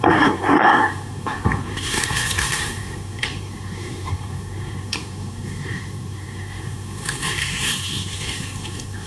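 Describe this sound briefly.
Kitchen prep handling: dishes and utensils clinking and knocking on a countertop.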